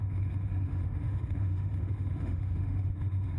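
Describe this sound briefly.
Steady, loud low rumble of wind and road vibration picked up by a GoPro Hero 2 in its housing, mounted on a moving bicycle's seat post, riding over wet pavement.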